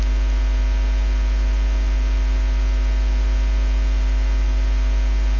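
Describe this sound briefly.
Steady electrical mains hum with a stack of overtones, unchanging throughout, with a few faint ticks.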